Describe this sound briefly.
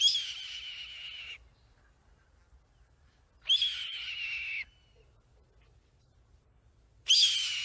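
A recording of a red-tailed hawk's call.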